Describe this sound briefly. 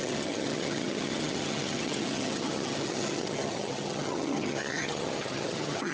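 Steady rushing noise of a swollen river pouring over a weir, with heavy rain.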